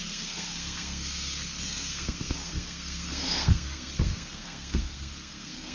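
Tomahawk steak searing on a charcoal grill grate over hot coals: a steady sizzling hiss. A few soft knocks come about halfway through.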